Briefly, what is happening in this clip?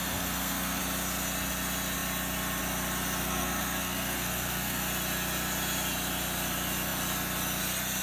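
Wood-Mizer portable bandsaw mill running steadily under load, its band blade sawing a 1x8 board off a cant.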